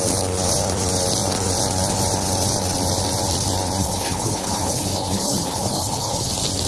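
Gas-powered string trimmer running at high speed, its line cutting through tall, overgrown grass; a little louder near the end.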